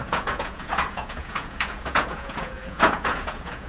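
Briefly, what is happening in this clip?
A comb and a hair sponge working through short hair, making soft, irregular scratching and rustling over a faint low hum.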